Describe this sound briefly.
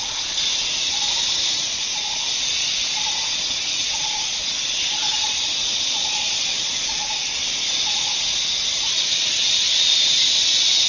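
Dense, steady chorus of insects.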